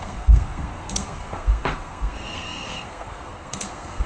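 A few scattered clicks from a computer mouse and keyboard, with a low thump about half a second in.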